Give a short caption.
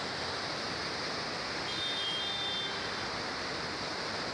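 Muddy floodwater of the Saptakoshi (Koshi) River rushing through the Koshi Barrage, a loud, steady torrent.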